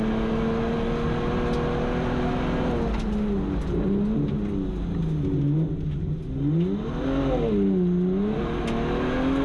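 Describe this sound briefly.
Bentley Continental GT's twin-turbo W12 engine under hard hill-climb driving, heard on board. The engine pitch climbs and falls steadily with throttle and gear changes.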